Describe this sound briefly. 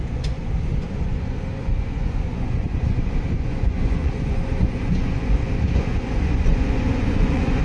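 Train rumble heard from the open doorway of a moving coach, as an oncoming WAP-7 electric locomotive and its coaches pass on the next track.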